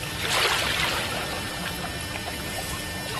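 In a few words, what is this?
waves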